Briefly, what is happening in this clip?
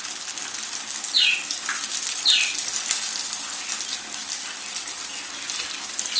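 Potato-stuffed bread balls deep-frying in hot oil in a kadhai: a loud, steady sizzle that breaks out as they drop into the oil.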